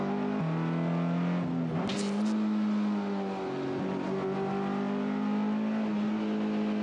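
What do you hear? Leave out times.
Honda S2000 race car's four-cylinder VTEC engine pulling hard on a track lap, heard from inside the cockpit: the engine note climbs and drops back at each gear change, several times over.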